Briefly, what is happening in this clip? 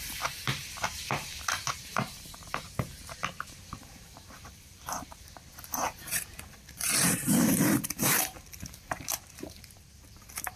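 Fingernails scratching and picking at packing tape on a cardboard shipping box, with scattered clicks and rustling. A few louder bursts of tearing come as the tape and cardboard flaps are pulled open.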